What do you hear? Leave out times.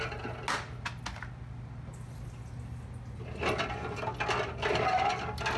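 Golf balls tipped from a bowl splash and knock into the water of a stainless steel prison toilet.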